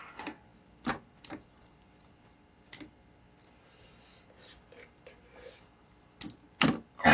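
A metal spoon clicking and scraping against a metal can and a stainless steel frying pan as stiff, old shortening is scooped out and dropped into the pan: scattered light taps, with a louder scrape near the end.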